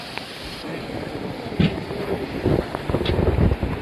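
Wind gusting on the microphone in irregular low rumbles, over the steady wash of surf on the beach. A sharp knock about two seconds in is the loudest moment, and a fainter one follows.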